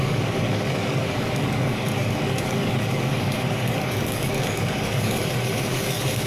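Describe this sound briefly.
Kitchen clatter from stir-fried noodles being tipped out of a plastic colander into a wok and handled with utensils.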